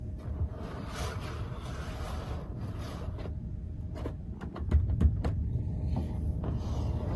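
Hands unpacking and handling a plastic toy and its packaging: soft rustling and scraping, with a quick run of small clicks about four seconds in.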